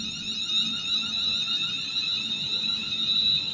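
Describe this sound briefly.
Class 350 Desiro electric multiple unit pulling away.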